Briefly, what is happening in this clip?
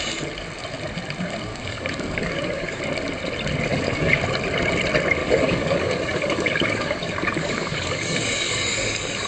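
Scuba diving underwater: a diver breathing through a regulator, heard through the camera housing.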